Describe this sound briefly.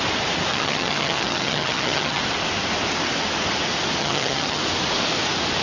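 Loud, steady rush of a waterfall and the churning rapids below it.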